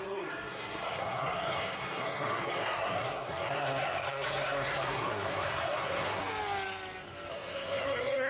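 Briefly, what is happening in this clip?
Superbike racing motorcycles going past at speed, one after another. Each engine climbs in pitch through a gear and drops sharply at every shift, over and over.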